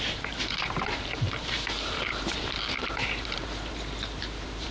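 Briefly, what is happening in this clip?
A mother dog licking and nuzzling her young puppies.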